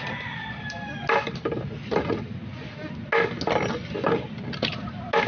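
Anahaw palm frond stalks being chopped into pieces with a blade: three sharp strikes about two seconds apart, with lighter knocks in between.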